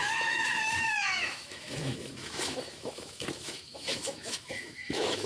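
A chicken's single long call lasting about a second and a half, its pitch bending down at the end. Soft rustles and small clicks of soil and plant stalks being handled follow.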